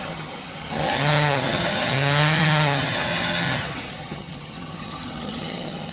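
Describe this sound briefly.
Chainsaw running at high revs and cutting through a log, its pitch wavering and dipping as it loads in the wood.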